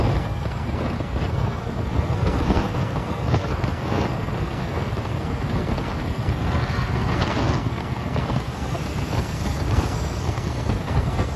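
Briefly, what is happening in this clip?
Steady wind rush buffeting the microphone of a motorcycle riding at highway speed, mixed with the bike's engine and road noise.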